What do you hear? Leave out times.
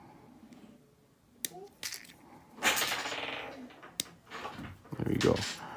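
Hobby flush cutters snipping grey plastic miniature parts off the sprue: about five sharp clicks spread out one by one.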